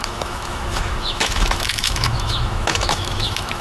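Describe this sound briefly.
Bark being pried off a large maple burl with a metal hand tool: irregular cracks and snaps as pieces of bark split and break away.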